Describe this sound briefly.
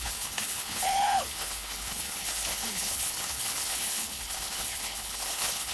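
Shopping cart rolling along a gravel road, a steady noise of wheels on stones throughout.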